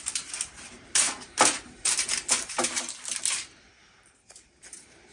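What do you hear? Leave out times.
Saltine crackers handled and laid into a foil-lined baking pan: three spells of crisp crinkling and clicking from the crackers, their wrapper and the aluminium foil.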